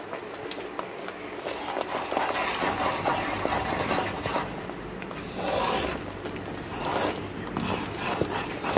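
Wooden spatula stirring and scraping a thick coconut paste around a pan: a run of soft, irregular scrapes, getting louder about one and a half seconds in. The paste has thickened and is starting to release ghee.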